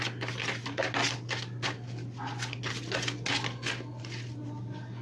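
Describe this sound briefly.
A tarot deck being shuffled by hand: an irregular run of quick card slaps and flicks.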